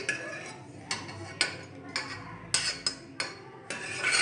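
A steel spoon clinking and scraping on metal cookware as ghee-fried cashews and raisins are scooped out of an aluminium pressure cooker into a small steel bowl: a string of sharp clinks about half a second apart, then a longer scrape near the end.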